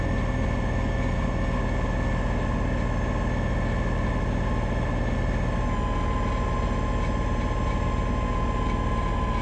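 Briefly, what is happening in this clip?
John Deere 2032R compact tractor's three-cylinder diesel engine running at working speed while its 60-inch front snowblower throws deep snow, with a steady whine over the engine.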